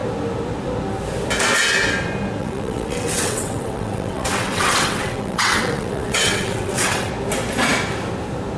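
A run of clinks and knocks as small hard objects are handled and set down, irregularly spaced, the loudest about one and a half seconds in, a few with a short ring.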